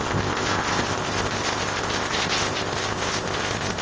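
Rain falling: a dense, even patter of drops, with many sharp close ticks of drops striking near the microphone.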